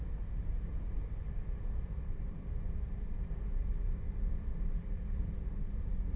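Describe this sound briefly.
A JR Hokkaido 721 series electric multiple unit motor car (KuMoHa 721), heard inside the passenger cabin, coasting with traction power off. Wheels run on the rails with a steady rumble and a steady low hum.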